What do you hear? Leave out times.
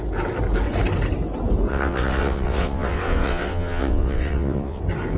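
Bicycle tyres crunching over loose gravel, with the bike rattling and clicking over a heavy low rumble.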